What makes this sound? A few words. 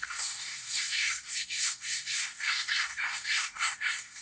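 scrubbing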